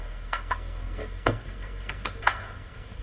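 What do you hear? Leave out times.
Power button on a Sharp CRT television's front panel clicked several times in a row. The set does not respond because its extension cord is not plugged in.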